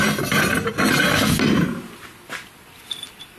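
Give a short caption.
Steel parts of a homemade bender, built from an old wheel bearing, clinking and scraping as plates, bolts and nuts are fitted and tightened with a wrench. There are many separate metallic clicks and knocks.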